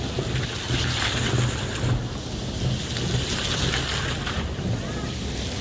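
Decorative fountain jets splashing into a shallow pool: a steady rush of falling water.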